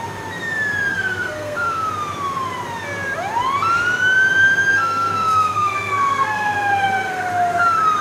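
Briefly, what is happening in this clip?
Malfunctioning police-car siren wailing oddly.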